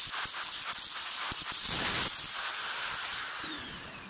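Small handheld electric disc grinder running with a high whine, grinding into a thin metal strip in short contacts with the loudest grinding about two seconds in. About three seconds in it is switched off and the whine falls away as the disc spins down.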